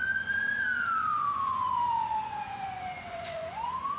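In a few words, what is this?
siren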